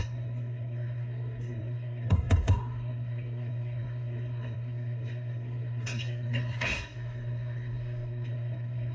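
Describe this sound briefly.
A utensil clinking against a glass mixing bowl as food is tossed in it: about a dozen sharp, scattered clinks.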